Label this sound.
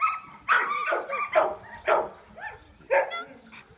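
dog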